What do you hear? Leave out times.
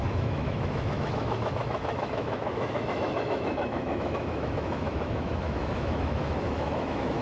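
Intermodal freight train cars rolling past close by: a steady loud rumble and clatter of steel wheels on the rails, with clickety-clack as the wheel trucks cross rail joints.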